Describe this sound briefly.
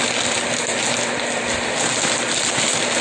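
Rummaging through a bag of makeup brushes and cosmetics: plastic packaging rustling and small items clicking and clattering against each other.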